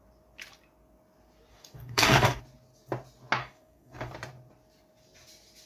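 Kitchen handling noises: a series of bumps and knocks as a sauce bottle is handled and set aside, the loudest a thud about two seconds in, followed by two sharper knocks and a softer cluster.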